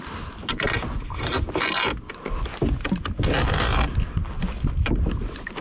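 Water splashing and sloshing beside a plastic kayak as a hooked mahi-mahi is fought close alongside, in several short surges, with wind rumbling on the microphone.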